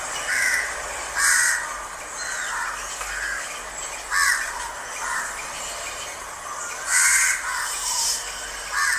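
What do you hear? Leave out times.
Raven calling.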